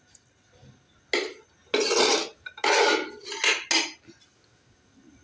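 A metal spoon knocking and scraping against a metal pan while scooping out fried diced potatoes: one sharp knock, then several scrapes, the longest about half a second each.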